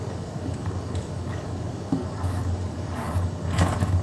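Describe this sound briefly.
Steam wand of an Inalsa espresso coffee maker frothing milk in a mug: a steady hiss with irregular crackles as the steam bubbles through the milk.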